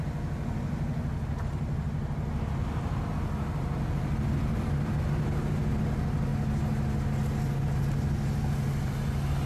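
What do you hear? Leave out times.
Motor vehicle engines idling steadily.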